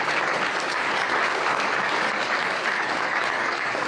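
Lecture-hall audience of students applauding steadily at the close of the lecture.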